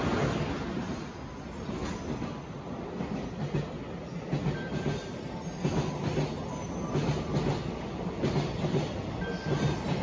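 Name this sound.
freight train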